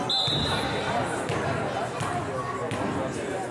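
Volleyball rally in a gym: the ball is struck several times, sharp smacks roughly a second apart, over players' voices. A brief high-pitched tone sounds about a third of a second in.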